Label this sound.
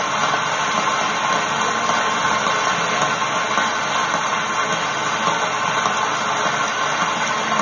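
applause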